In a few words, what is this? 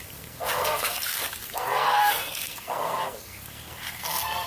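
goose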